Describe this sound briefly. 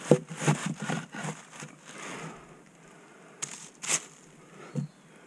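Footsteps crunching and scuffing on a dirt and rock trail, with irregular knocks and crunches.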